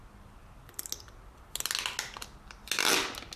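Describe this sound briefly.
Clear protective plastic film being peeled off a new machine ID tag and crumpled in the hands: irregular sharp crackling and crinkling in bursts.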